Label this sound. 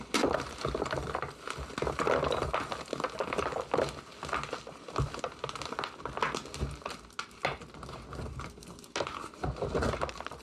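gym chalk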